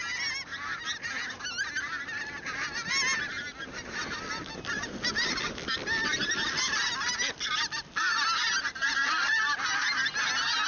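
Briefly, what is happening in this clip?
A large flock of wild grey geese calling overhead.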